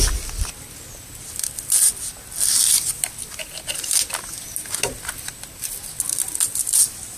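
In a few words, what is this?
knife cutting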